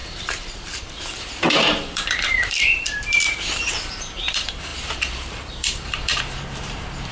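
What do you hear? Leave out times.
Small hand ratchet clicking in short runs as bolts are tightened into an aluminium water pump housing, with scattered ticks and clinks of metal parts being handled.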